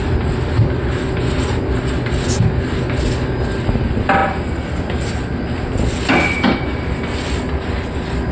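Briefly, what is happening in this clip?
Flat mop and its handle clacking and knocking against a tiled floor and metal table legs: about a dozen irregular knocks, a few ringing briefly like struck metal, over a steady low hum.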